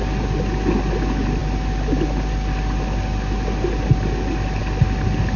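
Steady on-board sound of a small sailing catamaran under way: a low rumble of wind and water with a faint steady tone, and a few soft knocks in the second half.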